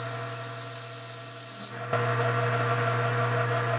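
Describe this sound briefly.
Metal lathe running steadily, its cutting tool turning down a spinning metal shaft.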